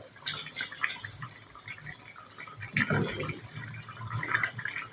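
Keema kachoris deep-frying in hot oil: a faint, steady crackle and bubble. It gets louder about half a second in and again about three seconds in as a wooden spatula turns them.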